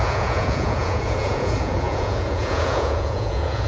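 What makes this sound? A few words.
jet engine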